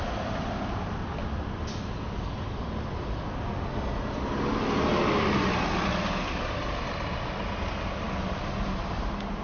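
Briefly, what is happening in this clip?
City street traffic at an intersection: idling and passing cars.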